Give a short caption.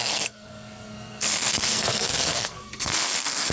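MIG welder laying tack welds on a steel roll cage.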